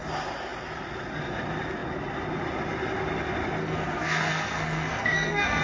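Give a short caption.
Narrow-gauge ZDM 717 diesel locomotive idling with a steady low engine hum.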